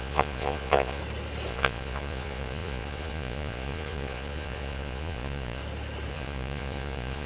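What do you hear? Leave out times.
A steady low mechanical hum.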